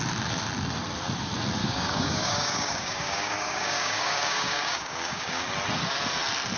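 Lure-coursing machine's motor running, its pitch rising and falling as it drags the lure line across the field.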